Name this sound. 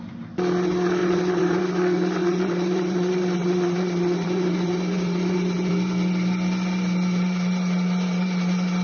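lathe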